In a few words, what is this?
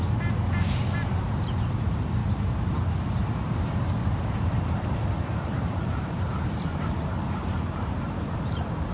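waterfowl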